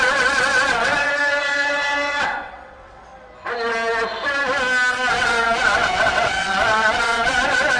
muezzins istanbul - Istanbul, muezzins
choir of the muezzins of istanbul, evening prayer, may 2003. - project: "hasenbrot - a private sound diary"